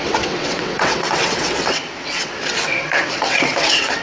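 Metal spoon stirring thick oats dosa batter in a stainless steel bowl: irregular clicks and scrapes as the spoon knocks and drags against the bowl.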